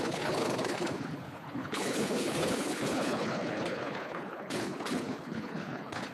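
Celtic Fireworks 'Brexit' 25-shot, 25 mm fan-firing barrage cake going off: a fast, continuous rattle of launches and bursting shots in quick succession, with a few sharper bangs. It thins out over the last second or two as the cake finishes.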